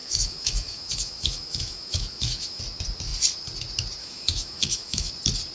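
Gloved fingers tapping lightly and repeatedly around a silicone bathtub mold full of freshly poured resin, to release air bubbles trapped along its edges. The taps are faint, quick and irregular.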